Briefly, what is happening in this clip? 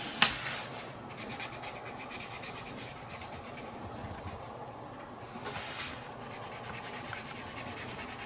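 Felt-tip marker scribbling on coloring-book paper in quick back-and-forth rubbing strokes, pausing briefly now and then.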